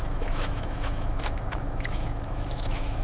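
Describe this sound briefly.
Close-up chewing of a mouthful of salad, lettuce and croutons, with crunching bursts, and a fork clicking and scraping in a plastic takeout bowl, over a steady low hum.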